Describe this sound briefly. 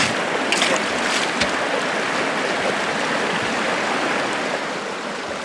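Mountain creek water rushing and trickling over logs and small cascades, a steady even sound.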